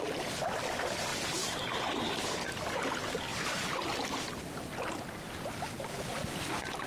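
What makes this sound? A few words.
wading water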